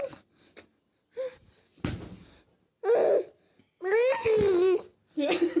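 A baby babbling and laughing in short high-pitched bursts with pauses between them. The longest and loudest burst comes about four seconds in.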